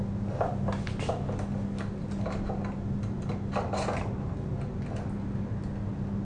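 Small clicks and taps of hands handling a DJI handheld gimbal and the tube light mounted on it while balancing it, a few sharp ticks scattered through, over a steady low hum.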